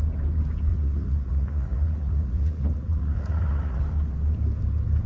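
Steady low hum of a small fishing boat's motor running.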